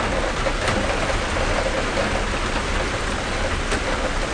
From an overnight recording of rain on a horizontal metal door. Mix Pre 6 II with 2 x Sennheiser MKH 8020s.
West Midlands, England, United Kingdom, 27 January 2021, 03:23